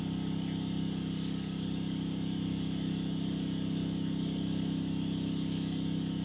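A steady low droning hum from a toilet, with a fainter hiss above it, unchanging throughout. Its cause is unknown to the owner.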